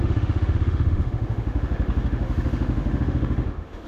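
TVS Raider 125's single-cylinder engine running at low revs as the motorcycle rolls slowly along, a rapid even pulsing. Near the end the engine sound drops much quieter.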